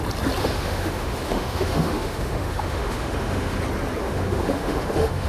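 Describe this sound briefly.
Steady wash of sea water against the breakwater with wind rumbling on the microphone, and a few faint clicks and knocks mixed in.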